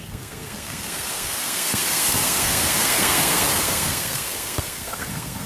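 Sea water lapping and washing, with wind buffeting the camera microphone. The noise swells to its loudest around the middle and eases off toward the end.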